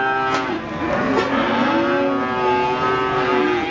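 Cattle mooing in long, drawn-out calls: one call ends about a second in and another runs on almost to the end.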